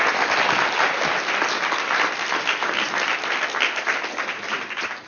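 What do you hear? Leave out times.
Audience applauding, many hands clapping at once.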